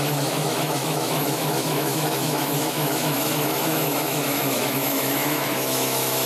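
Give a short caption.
Race-tuned Isuzu D-Max 3.0 turbo-diesel pickups at the drag-strip start line: engines idling steadily.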